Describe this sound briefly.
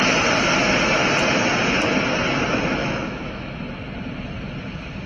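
Five-segment solid rocket booster of NASA's Space Launch System firing in a horizontal static test.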